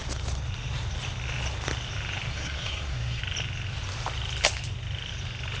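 Frogs calling at night, a chorus of repeated calls about once a second with small higher chirps, over a steady low rumble. A single sharp click about four and a half seconds in.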